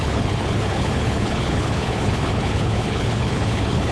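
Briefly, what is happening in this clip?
Helicopter cabin noise in flight: a loud, steady rotor and engine drone with a faint steady whine above it.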